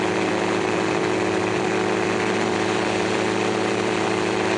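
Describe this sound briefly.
Gyroplane engine running at a steady cruise power in flight: an even drone that holds pitch throughout, with the rush of air past the aircraft.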